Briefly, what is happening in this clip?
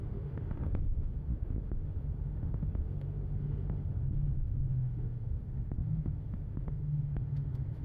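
A cat purring, a steady low throb.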